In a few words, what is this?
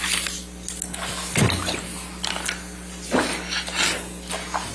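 water bottle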